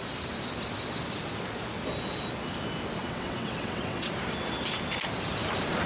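Birds singing over a faint outdoor background, with a quick high trill in the first second and a half and a few thin high calls after it. A single sharp click sounds about five seconds in.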